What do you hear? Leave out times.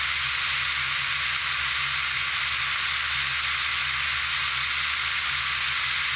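Pipistrel Virus ultralight aircraft in level cruise, heard from a camera mounted on the outside of the airframe: a loud, steady rush of wind over the camera with the even low drone of the engine and propeller beneath it.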